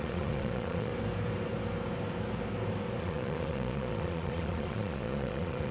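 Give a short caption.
Steady rumble and hum of railway equipment beside a standing freight train.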